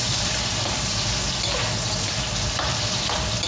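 Diced carne seca and sliced calabresa sausage sizzling in hot oil in a steel wok, stirred with a spatula that scrapes and clicks sharply against the pan about six times.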